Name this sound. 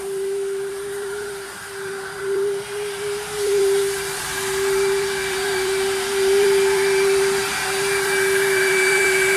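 carpet cleaning machine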